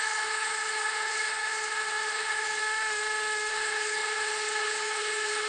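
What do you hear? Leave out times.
Cordless drill boring holes into brick, in two long steady runs with a short stop between them. Each run starts with a quick spin-up and the pitch sags slightly under load.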